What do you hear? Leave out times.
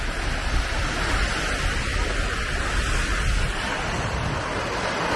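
Small waves washing and breaking onto a sandy shore.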